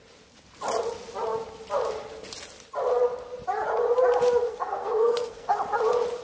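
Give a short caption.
Coonhounds barking over and over at a tree, the steady tree barking that tells the hunters a raccoon is treed.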